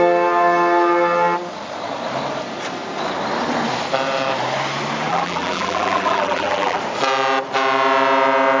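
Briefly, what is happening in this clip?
Lorries' horns sounding as tractor units drive past, over steady engine and tyre noise.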